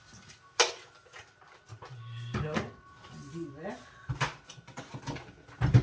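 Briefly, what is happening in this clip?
Plastic food packaging and a plastic container being handled and opened on a kitchen counter: crinkling and clicks with several sharp knocks.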